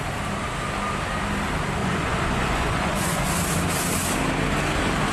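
Compressed air hissing in a car paint shop, louder and sharper from about three seconds in for a second or so, over a steady low machine hum.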